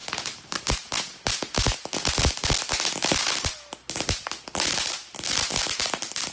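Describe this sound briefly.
Ground fountain firework hissing as it sprays sparks.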